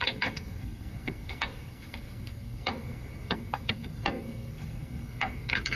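Scattered sharp metallic clicks and taps from a screwdriver and bolt being worked against a Mercedes lower rear shock-absorber mount as the bolt hole is lined up, with a quick run of clicks near the end.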